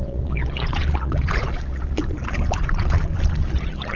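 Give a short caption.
Kayak paddle strokes through the water.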